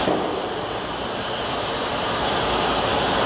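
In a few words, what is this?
steam locomotive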